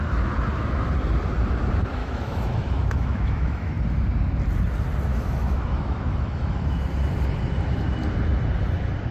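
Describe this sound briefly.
Wind on the microphone: a steady low rumble.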